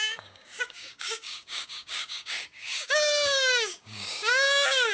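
A one-year-old's happy, excited vocalising: a short squeal, a run of quick breathy huffs, then two long high squeals, each sliding down in pitch at the end.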